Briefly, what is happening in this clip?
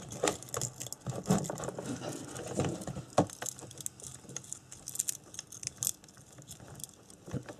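Hand tools working a Honda CB250N motorcycle stator as the old copper winding is pulled off an ignition coil: pliers and a metal pick scrape, click and snag on the coil, with rustling wire and irregular small metallic clicks.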